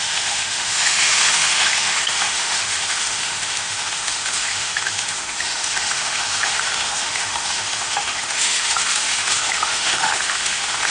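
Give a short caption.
Potato-and-paneer snacks deep-frying in very hot oil in a kadhai, a dense crackling sizzle.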